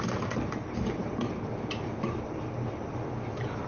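A pan cooking on a stove: a few faint light clicks and ticks in the first half, over a low steady hum that carries on alone to the end.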